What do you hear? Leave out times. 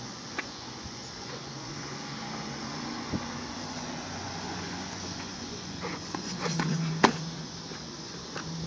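Boxing gloves landing during sparring.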